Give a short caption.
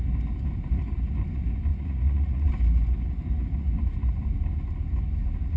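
Cabin noise of a Boeing 777-200 landing, heard from a window seat over the wing: a steady low rumble of engines and airflow.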